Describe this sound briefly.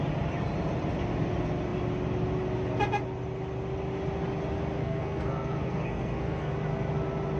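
Hino AK8 bus's diesel engine and road noise running steadily inside the cabin.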